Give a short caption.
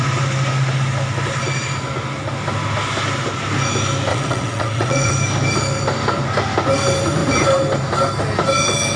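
Steel wheels of empty coal hopper wagons squealing against the rails as a long freight train rounds a sharp curve: several shrill, ringing tones come and go over the steady rolling rumble of the wheels.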